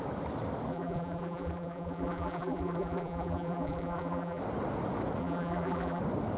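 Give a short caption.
Steady low rumble and water wash of the bulk carrier Star Kilimanjaro passing close by, mixed with wind on the microphone.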